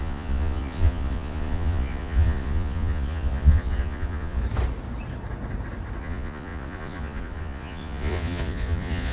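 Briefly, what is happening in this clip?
Colored pencil rubbing lightly over drawing paper in cross-hatching strokes. The paper sheet slides and rustles as it is turned.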